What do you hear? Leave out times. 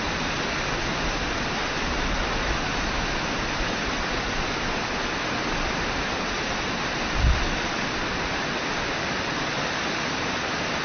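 Steady rush of the Brooks River flowing over its falls and riffles.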